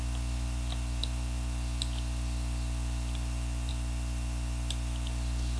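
Scattered, irregular computer mouse clicks, small and sharp, about ten of them, over a steady low electrical hum.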